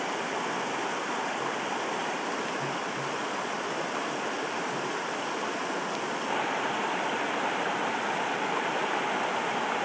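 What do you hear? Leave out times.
Floodwater of a stream swollen by torrential rain, rushing and churning as a steady, dense noise.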